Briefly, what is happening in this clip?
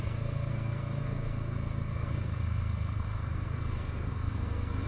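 Kawasaki ER-6n's parallel-twin engine running under way, its pitch climbing and stepping several times as it accelerates and shifts through the gears.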